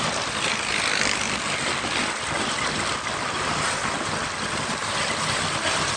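Steady wind rush and road noise of a motorcycle riding at speed along a highway, with wind buffeting the microphone.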